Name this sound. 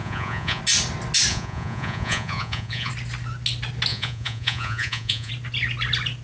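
budgerigar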